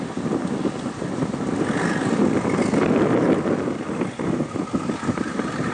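Steady low engine rumble mixed with wind buffeting the microphone, fluttering irregularly.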